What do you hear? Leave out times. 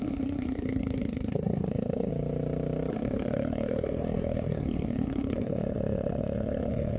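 Motorcycle engine running while riding a dirt road, its pitch rising and falling with throttle and gear changes.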